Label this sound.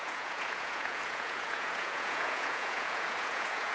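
applause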